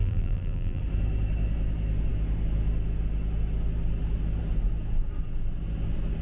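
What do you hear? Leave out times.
Bus engine and road rumble heard from inside the cabin while under way, steady and low.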